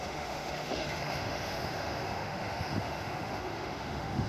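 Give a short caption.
Steady hum of distant traffic, the engines and tyres of the bus and other vehicles on the road below, with some wind on the microphone.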